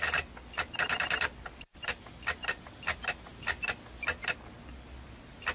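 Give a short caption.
A toy giving irregular sharp clicks and ticks.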